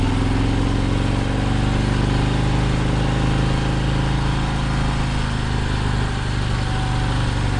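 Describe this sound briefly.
Harley-Davidson Road Glide's V-twin engine running under way on the road.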